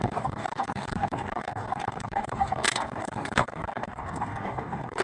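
Cut flower stems and leaves being handled and pushed into a flower arrangement: light rustling and small clicks, with a few sharper clicks, over a steady background noise.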